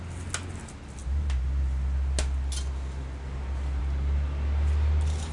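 A Medion Akoya E1222 netbook being handled on a workbench: a few sharp plastic clicks and taps, with a low rumble through the middle as it is moved and turned over.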